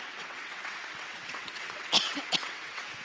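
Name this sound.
applause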